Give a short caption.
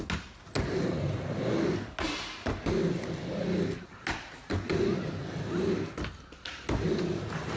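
Skateboard riding back and forth on a mini ramp. The wheels' rumble swells and fades with each pass, broken by sharp clacks as the board hits the coping at the top of each wall.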